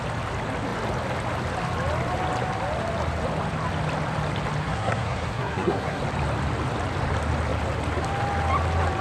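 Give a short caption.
Shallow river rapids: water running steadily over rocks.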